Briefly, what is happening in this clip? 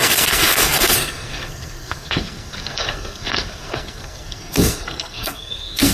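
Gathering firewood in forest undergrowth: bursts of rustling leaves and brush, with a scattering of single sharp cracks of dry wood snapping.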